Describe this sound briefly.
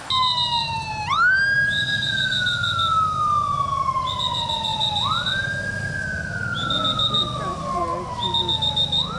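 Police motorcycle sirens.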